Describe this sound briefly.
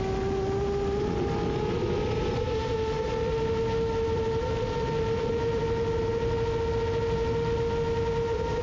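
Motor-and-propeller whine of a 7-inch FPV quadcopter (EMAX 2807 1500Kv motors on 7-inch three-blade props) in flight.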